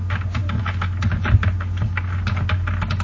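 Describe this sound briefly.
Computer keyboard keys being typed.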